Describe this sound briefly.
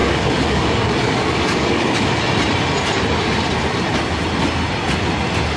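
Open freight wagons rolling slowly past close by: a steady rumble of steel wheels on the rails, with frequent irregular clicks and clanks as the wheels cross rail joints.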